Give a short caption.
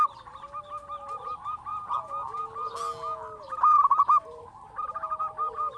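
Zebra dove (perkutut) cooing: quick runs of staccato notes rolling into lower, curving coos.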